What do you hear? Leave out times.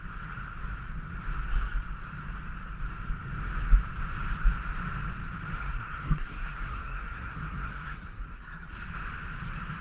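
Wind buffeting a head-mounted action camera during a downhill ski run, with skis hissing and scraping over packed snow in irregular strokes. A steady high tone runs under the rush.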